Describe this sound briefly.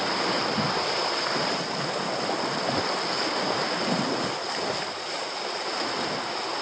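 Rushing whitewater of a shallow river rapid heard from a kayak running through it, loud and steady.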